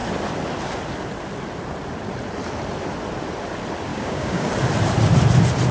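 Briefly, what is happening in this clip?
Sea waves washing against a rocky shore.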